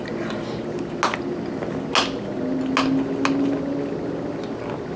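A metal spoon clinking against a bowl of yogurt and granola: four sharp clicks roughly a second apart, the second one the loudest.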